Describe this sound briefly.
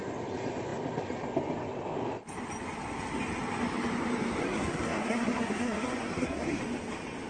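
LHB passenger coaches passing at full speed.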